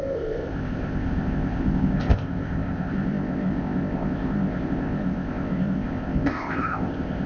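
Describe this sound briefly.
Inside an R160 subway car.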